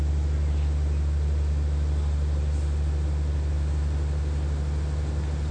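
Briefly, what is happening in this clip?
A standing diesel passenger train idling at the platform.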